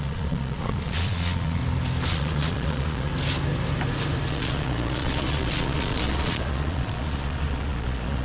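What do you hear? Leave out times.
Off-road SUV engine running low and steady, crawling through a trail obstacle.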